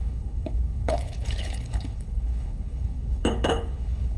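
Water poured from a glass graduated cylinder into a foam coffee-cup calorimeter, a short pour about a second in, followed by two light knocks near the end.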